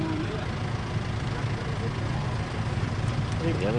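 A vehicle engine idling: a steady low rumble that does not change.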